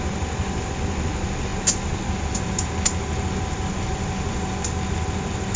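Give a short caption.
Steady machine drone of a diesel locomotive being refuelled through a hose: a low rumble under a steady whine.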